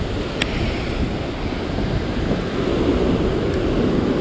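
Steady rush of water pouring over a dam spillway, with wind buffeting the microphone. A single sharp click about half a second in.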